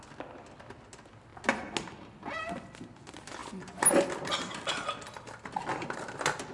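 Irregular knocks, clicks and rustles from an acoustic guitar and a microphone stand being handled, loudest about four seconds in and again near the end.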